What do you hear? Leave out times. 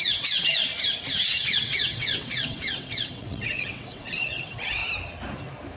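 Birds calling.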